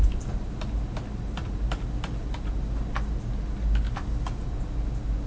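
Typing on a computer keyboard: irregular key clicks, a few a second, over a steady low hum.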